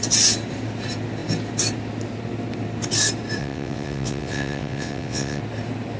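Soft, faint scraping of a silicone spatula spreading thick cream cheese icing across a cake layer, a few strokes roughly a second and a half apart, over a low steady hum.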